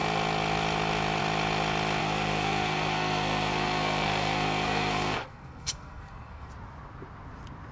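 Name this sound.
air compressor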